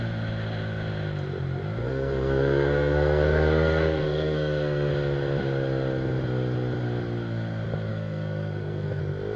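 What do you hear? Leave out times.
Yamaha R15's single-cylinder four-stroke engine running through an Akrapovic aftermarket exhaust, heard from the rider's seat on the move. The engine pitch climbs steadily under throttle.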